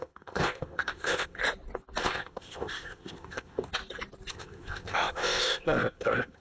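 Close-up wet chewing and mouth noises as a man eats braised sheep's head meat, with meat being torn from the bone by hand. A quick, irregular run of short noisy sounds, and a longer, louder one about five seconds in.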